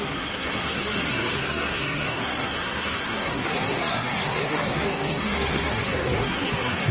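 Tattoo machine buzzing steadily as the needle works ink into skin, with one sharp click near the end.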